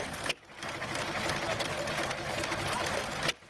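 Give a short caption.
Small vintage single-cylinder stationary engines running, with a busy, rapid mechanical ticking and clatter.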